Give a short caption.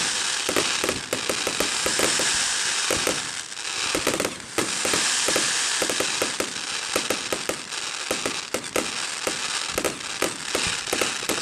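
Fireworks display.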